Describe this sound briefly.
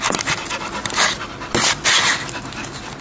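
An 8-month-old Rottweiler panting inside a car.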